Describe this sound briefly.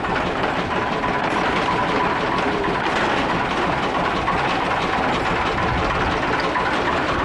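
Small narrow-gauge diesel locomotive's engine running steadily, with several sharp clanks and knocks over it.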